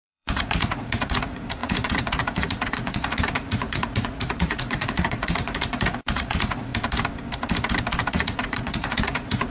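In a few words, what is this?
keyboard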